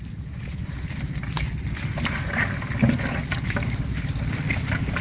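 Leafy mangrove branches rustling and crackling as they brush against the phone, over a steady low rumble.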